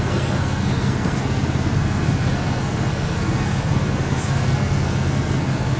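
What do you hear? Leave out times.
Steady low hum of a car's engine and road noise heard from inside the cabin.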